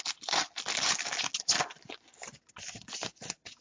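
Foil wrapper of a baseball card pack crinkling as it is pulled open and the stack of cards slid out: a dense run of crackly rustles for about two seconds, then shorter separate rustles.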